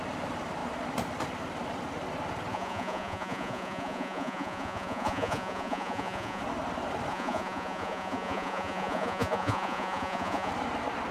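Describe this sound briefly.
Small engine of a motorized rail trolley running steadily as it rolls along the track.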